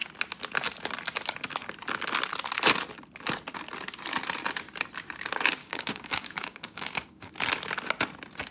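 Plastic packet of Model Magic modelling clay crinkling as it is handled and clay is pulled out of it, with a sharper crinkle about three seconds in.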